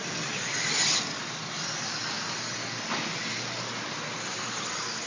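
1/10-scale electric RC buggies with 17.5 brushless motors racing on a dirt track: a steady high hiss and whine of motors, gears and tyres, swelling briefly about a second in.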